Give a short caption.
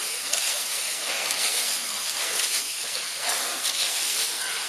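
Rakes scraping and crackling through dry fallen leaves on pavement in quick, irregular strokes, with wind on the microphone.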